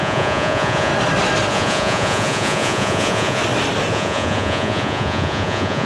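Double-stack intermodal well cars of a freight train rolling past close by: a loud, steady noise of steel wheels running on the rails, with a faint steady tone running through it.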